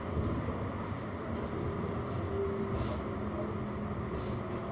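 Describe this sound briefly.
Edinburgh tram, a CAF Urbos 3, running at speed, heard from inside the passenger car: a steady rumble of wheels on rail and running noise. A humming tone rises out of it briefly a few times.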